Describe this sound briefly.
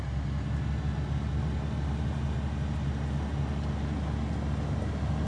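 Steady low drone of a road vehicle driving.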